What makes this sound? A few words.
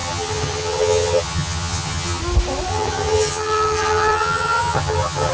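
chicken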